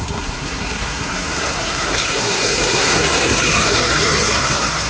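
A motor vehicle passing on the road, its engine and tyre noise swelling to a peak about four seconds in and then fading as it goes by.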